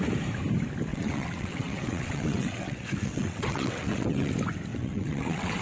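Small waves washing over a sandy beach, with wind buffeting the microphone.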